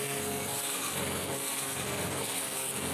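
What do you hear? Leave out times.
Organic waste shredder running steadily, its engine-like note drifting slightly up and down in pitch.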